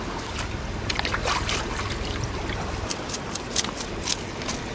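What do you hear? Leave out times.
Steady low wash of sea surf against lava rocks with wind on the microphone, and over it a run of short sharp clicks and small splashes as a fish is cut with scissors and rinsed in a rock pool.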